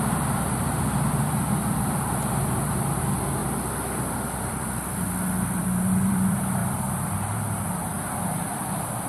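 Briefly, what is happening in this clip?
Insects chirring steadily in the background.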